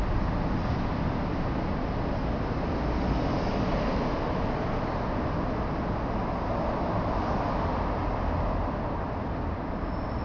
& Dean Keaton, Austin, TX, USA - Storm Drain Under Interstate
Recorded with a pair of DPA 4060s and a Marantz PMD661
11 November 2015, 19:50